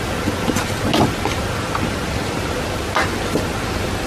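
Stiff photo prints being shuffled by hand, giving a few short paper snaps and taps: a louder one about a second in and another near three seconds, each followed by a softer one.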